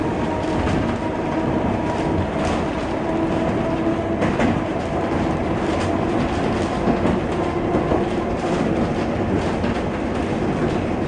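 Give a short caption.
Ride inside a moving Adelaide H class electric tram.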